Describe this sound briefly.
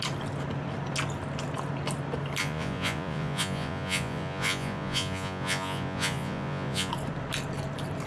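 A person chewing a mouthful of crispy fried chicken.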